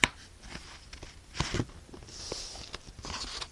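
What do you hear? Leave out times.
Wax crayon scribbling on paper in several short scratchy strokes, with a few sharp knocks and clicks in between.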